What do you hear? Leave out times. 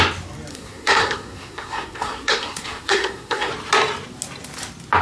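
Metal utensil knocking and scraping inside a metal cooking pot while food is served or stirred. A quick run of clanks comes first.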